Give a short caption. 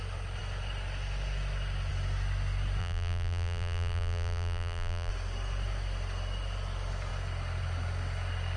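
Engine of a modified 1980s Toyota Land Cruiser hardtop jeep running steadily at low revs.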